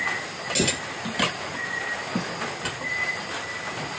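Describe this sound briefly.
Spoons and forks clinking against ceramic plates during a meal.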